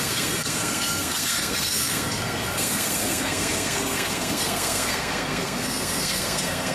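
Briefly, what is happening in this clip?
Double-stack container well cars rolling past close by: a steady rumble of wheels on rail with repeated clicks as wheels cross rail joints.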